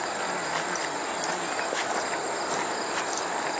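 Steady high-pitched drone of insects calling in the surrounding fields, with a few faint footsteps on the pavement.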